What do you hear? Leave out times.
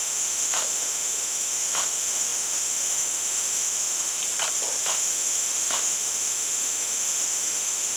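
Rainforest insect chorus.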